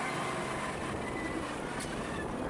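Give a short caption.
Volvo BM 4300 wheel loader working, its diesel engine and hydraulics heard sped up fast-forward, which raises their pitch, with wavering whines and a few sharp clanks.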